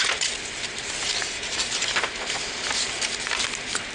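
Paper pages of a handmade junk journal being turned and handled, giving soft rustles and a few crisp paper flicks, the sharpest cluster near the start.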